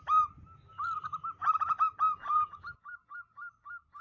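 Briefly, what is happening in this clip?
A female zebra dove (perkutut) singing.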